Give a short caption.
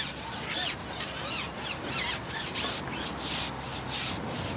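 A carbon fishing pole being shipped back hand over hand.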